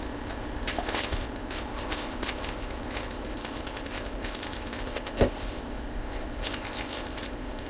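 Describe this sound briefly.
A cardboard box and the packed items inside it being handled: scattered taps, clicks and rustles.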